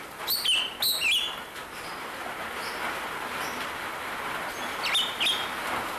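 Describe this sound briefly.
Javan myna (jalak kebo) singing in clusters of quick, sharp, chattering notes with short pauses between them, over a steady hiss of rain sound.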